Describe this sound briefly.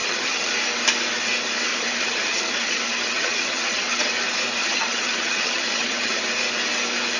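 Coffee roaster running steadily.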